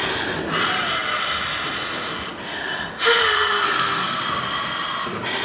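A woman's two long, breathy gasps, each about two seconds, the second starting about three seconds in.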